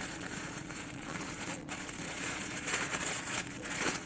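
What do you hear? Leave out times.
Tissue paper crinkling and rustling as hands handle and pull at a wrapped parcel, in irregular bursts.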